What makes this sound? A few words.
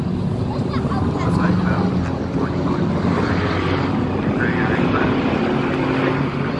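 engine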